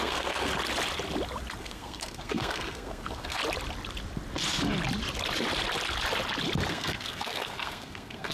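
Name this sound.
fishing reel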